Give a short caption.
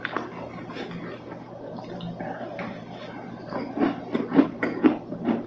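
Close-miked chewing of a soft, moist chocolate cookie.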